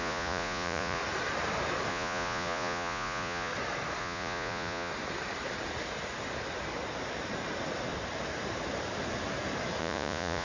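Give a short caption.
Ocean surf.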